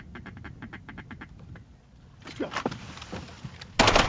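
Rapid duck quacking, about seven quacks a second, then a few louder quacks. A loud shotgun blast cuts in near the end.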